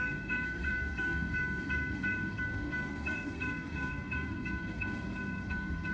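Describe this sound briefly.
Freight train tank cars rolling past with a steady low rumble of wheels on rail. A grade-crossing bell rings steadily over it in quick, even strokes.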